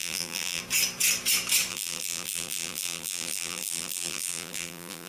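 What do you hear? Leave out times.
Hand-turned arms of a Feiyu Tech a1000 gimbal.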